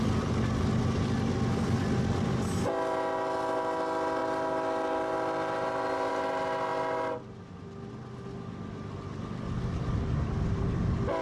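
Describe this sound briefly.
Air horn on the lead diesel locomotive of a BNSF freight train, sounding two long blasts, one short blast and a final long blast: the standard grade-crossing warning. Between blasts the passing locomotives' diesel engines run with steady wheel-on-rail noise.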